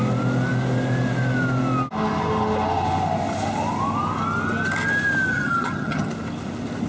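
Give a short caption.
Emergency vehicle siren wailing in slow rising and falling sweeps, over the steady drone of a boat motor.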